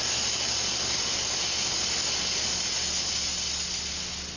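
Gas metal arc (MIG) welding arc on aluminum hissing steadily, fading out near the end, over a steady low hum.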